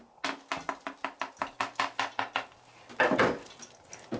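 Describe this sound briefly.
Crushed peanuts being tapped and scraped off onto a dish with a kitchen utensil.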